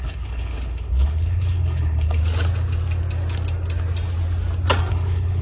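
Wind buffeting the microphone: a low, steady rumble that grows louder about a second in, with light ticks and a brief falling squeak about four and a half seconds in.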